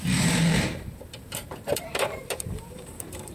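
Metal parts rattling and grating for about a second as a motorcycle rear shock absorber's mounting eye is worked onto its bolt, followed by a few light metal clicks as a socket wrench is fitted onto the nut.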